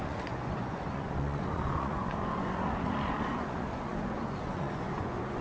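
Steady road traffic noise, swelling briefly about one and a half to two and a half seconds in.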